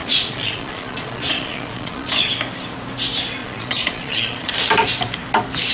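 Rubber air hose squeaking and rasping in short bursts as it is twisted and pushed onto the fitting of a BMW X5 air suspension compressor by hand, with a few sharp clicks about four and a half seconds in. A steady low hum runs underneath.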